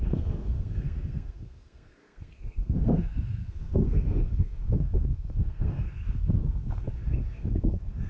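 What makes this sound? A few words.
wind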